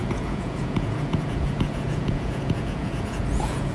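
A stylus writing on a tablet's glass screen: faint, scattered taps and light scratches as a word is handwritten.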